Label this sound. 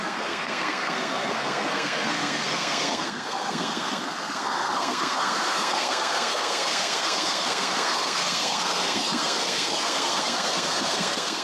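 jet engine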